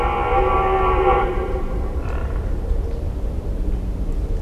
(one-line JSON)
{"title": "Locquignol, France - Brame du cerf à 7h", "date": "2022-10-04 07:00:00", "description": "En Forêt de Mormal, arrivé un peu tard pour avoir également le cri des chouettes en proximité, ce brame du cerf nous est offert avec le son du clocher en lointain.\nSonosax SXM2D2 DPA 4021 dans Albert ORTF sur iPhone", "latitude": "50.19", "longitude": "3.70", "altitude": "170", "timezone": "Europe/Paris"}